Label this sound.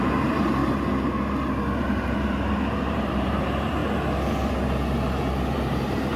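backhoe loader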